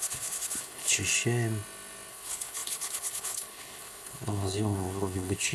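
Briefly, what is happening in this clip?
Clicks and taps of small phone parts being handled.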